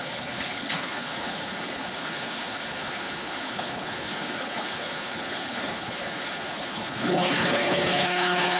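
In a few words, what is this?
ship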